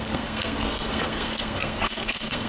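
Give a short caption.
Close-miked chewing of a mouthful of stir-fried chowmein noodles, with many small wet clicks.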